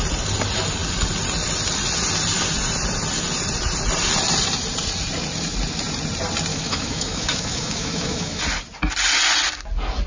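Cheese-topped beef burger patties sizzling steadily on a grill grate over open flame. The sizzling drops out about nine seconds in, followed by a short, louder burst of noise.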